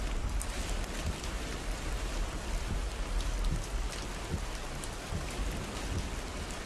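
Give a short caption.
Torrential rain pelting the roof and windshield of a moving car, a dense steady hiss with a low rumble underneath, swelling louder a few times.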